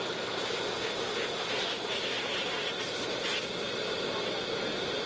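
High-velocity dog grooming dryer blowing: a loud, steady rush of air with a high whine over it.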